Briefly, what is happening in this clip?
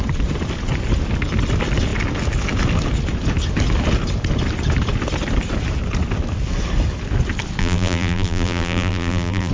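Wind rushing over the microphone and mountain-bike tyres rumbling over a dirt trail, with steady rattling and knocks from the bike over bumps.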